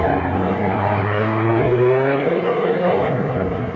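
A car engine running, with a whine rising in pitch through the middle as it speeds up.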